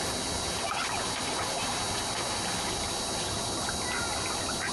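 Ducks calling: a few short quacks about half a second in, and louder ones near the end, over a faint steady low rumble.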